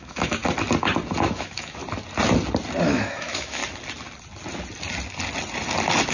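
Packing tape and a plastic mailer being torn open by hand: irregular rips, tugs and crinkling, with a longer tearing rip about two seconds in.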